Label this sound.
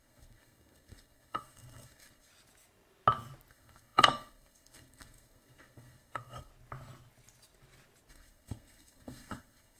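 earthenware bowl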